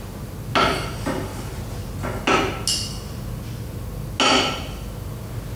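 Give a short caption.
Glassware knocking during a titration: a glass conical flask set down and handled on the white tile at the base of a burette stand, about six sharp knocks with a brief ring.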